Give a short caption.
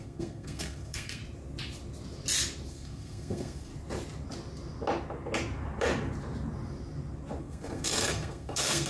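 Scattered clicks, taps and scrapes of hand work on a motorcycle's seat and rear subframe: a hand tool and gloved hands handling parts.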